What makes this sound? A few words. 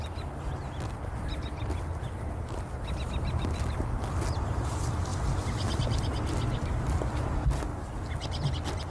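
birds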